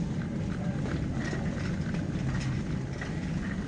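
Shopping cart rolling over a hard store floor: a steady low rumble from the wheels, with the wire basket rattling and clicking now and then.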